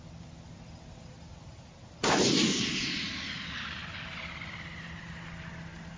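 A single shot from a 6mm Creedmoor bolt-action rifle about one and a half seconds in, with the report echoing and fading away over the following few seconds.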